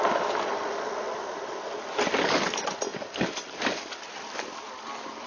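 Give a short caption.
A 2019 RadMini Step Thru electric bike rattling and clunking over a bump and rough ground.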